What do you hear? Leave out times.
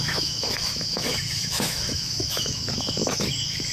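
Steady high-pitched insect chorus, with scattered light rustles and crunches of hands and feet working in dry cut grass and soil.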